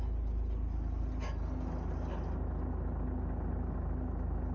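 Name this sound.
truck engine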